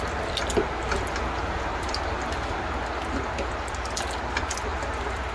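A wooden spoon stirring a thin, brothy stew of corn, potatoes and carrots in a Ninja Foodi pressure cooker's pot. Soft liquid sloshing comes with scattered light taps of the spoon against the pot, one sharper tap about half a second in, over a steady low hum.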